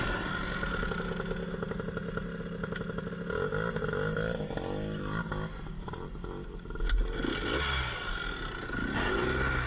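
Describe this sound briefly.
ATV engine running on a trail, its pitch climbing and dropping as the throttle is worked, with rattling from the machine.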